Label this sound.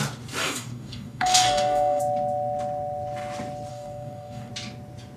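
doorbell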